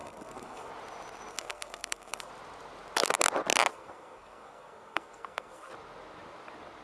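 Handling noise from a hand-held camera: scattered clicks, then a loud burst of scraping crackle about two and a half seconds in, over a faint steady background.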